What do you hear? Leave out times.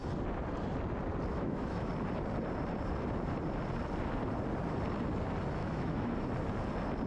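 Wind buffeting the microphone of a bike-mounted camera while riding at speed on a paved road: a steady, loud rushing noise with no breaks.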